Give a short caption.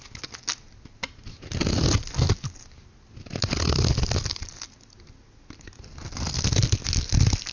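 A bare utility-knife blade cutting through a bar of soap scored into a grid of cubes, crisp crackling and crunching as the cubes snap off. It comes as a series of separate cuts.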